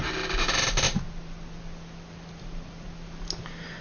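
A short scratchy rustle of handling noise close to the microphone, lasting about a second, then a single click about 3.3 s in, over a faint steady electrical hum.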